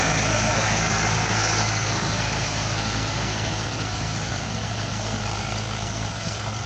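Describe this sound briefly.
Mahindra tractor's diesel engine running steadily as it pulls a tillage implement through a field.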